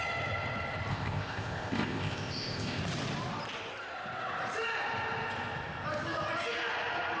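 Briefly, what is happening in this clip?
Futsal match play on a hardwood sports-hall floor: the ball being kicked and bouncing, with players calling out to each other, all echoing in the large hall.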